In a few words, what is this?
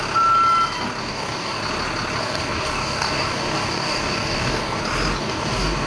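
truck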